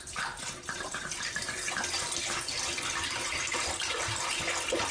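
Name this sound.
pouring water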